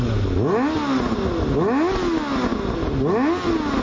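Freshly restored Suzuki GSX600F's inline-four engine revved through its exhaust at a standstill, blipped about three times, each rev rising quickly and falling back toward idle.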